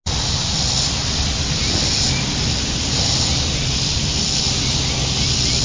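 Outdoor summer ambience that cuts in suddenly after a moment of silence: insects buzzing in high, regular pulses a little more than a second apart, with faint bird chirps over a low rumble.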